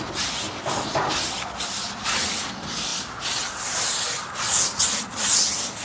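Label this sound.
paintbrush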